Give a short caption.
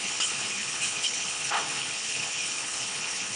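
Chicken strips, capsicum and carrot sizzling in oil in a pan over high heat.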